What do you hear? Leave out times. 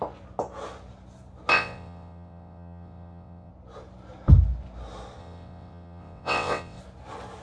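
Two kettlebells worked through repeated clean-and-jerks.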